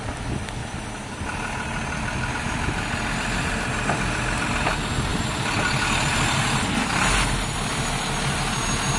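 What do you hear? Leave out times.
Iveco 480 Euro 5 truck's diesel engine pulling away and driving past, with a high turbocharger whistle over the engine that rises and falls in pitch as the throttle changes.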